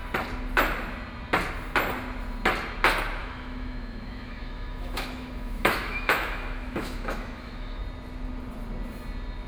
Art Center, Kaohsiung City - Construction Exhibition
Construction Exhibition
Sony PCM D50+ Soundman OKM II